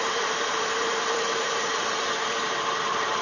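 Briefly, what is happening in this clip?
Irregular metal clanks and clicks from handling steel tubing at a bender.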